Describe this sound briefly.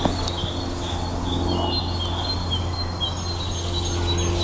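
Small birds chirping over a steady low hum.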